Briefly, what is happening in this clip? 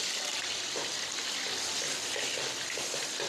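Kailan with salted fish stir-frying in a hot wok: a steady sizzle.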